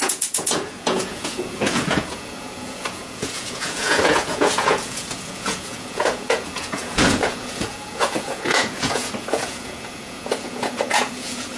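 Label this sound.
stove igniter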